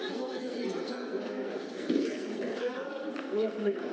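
Indistinct voices and chatter echoing in a large sports hall, with a couple of light knocks.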